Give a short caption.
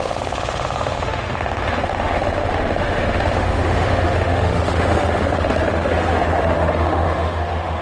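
Helicopter rotor sound.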